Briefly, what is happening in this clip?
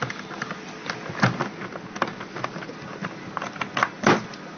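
Hand screwdriver and small metal clamps clicking and knocking against metal bars and plastic sign letters as the clamps are screwed down. Scattered sharp clicks.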